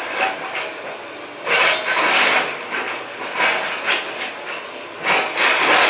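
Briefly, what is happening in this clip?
Komatsu excavator demolishing a wood-frame house: its engine hums steadily under repeated cracking and crashing of splintering timber and falling debris.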